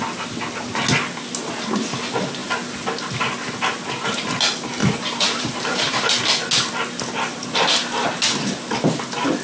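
A dog gnawing a bone: irregular clicks and scrapes of teeth on bone, coming more often later on.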